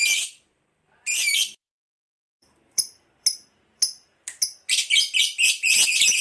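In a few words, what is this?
lovebird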